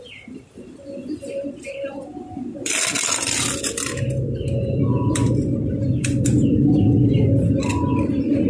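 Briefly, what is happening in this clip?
Steel mason's trowel scraping and clinking against a metal pan of cement mortar and concrete blocks as blocks are laid.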